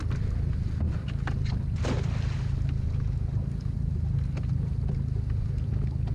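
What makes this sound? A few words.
cast net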